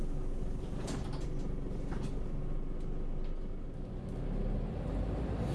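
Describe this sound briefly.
Inside a Scania L94UB Wright Solar single-deck bus on the move: the rear-mounted diesel engine running under a steady low rumble.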